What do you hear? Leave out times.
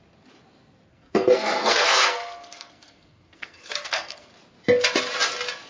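A wire-bound clay pot in a metal pan clattering and clinking as its binding wire is cut and pulled away.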